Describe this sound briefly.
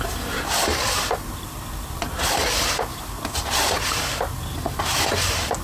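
Pencil drawing short lines along a steel rule on a board.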